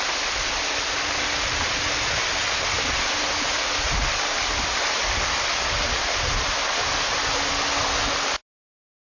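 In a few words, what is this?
water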